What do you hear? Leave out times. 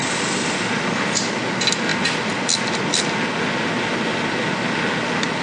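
Scattered light metal clicks and taps of a hand tool turning the valve cover bolts on a small engine, over a steady whirring background noise.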